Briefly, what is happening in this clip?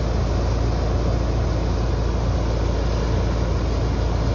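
Large tractor-driven wheat thresher running steadily under load as wheat bundles are fed in, together with the Massey Ferguson 260 tractor powering it: a continuous loud mechanical drone.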